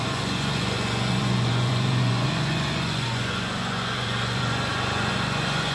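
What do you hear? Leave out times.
Countax ride-on mower's engine running steadily while being driven.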